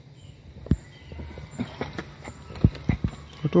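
Footsteps going down stone steps strewn with dry leaves: a string of short, irregular knocks, several a second.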